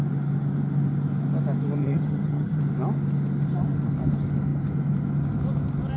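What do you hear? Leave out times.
Steady low hum over outdoor crowd ambience with faint voices.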